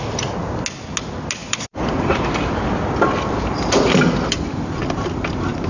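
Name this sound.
torque wrench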